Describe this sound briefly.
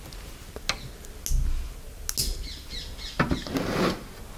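Small plastic Lego pieces clicking and ticking in the fingers.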